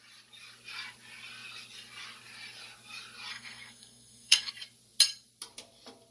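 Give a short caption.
A utensil clanking and clinking against a cooking pot.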